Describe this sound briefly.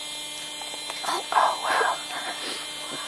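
A faint, steady hum, with a few soft clicks.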